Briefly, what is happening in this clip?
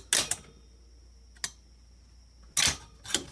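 A clothes hanger knocking and clattering against metal.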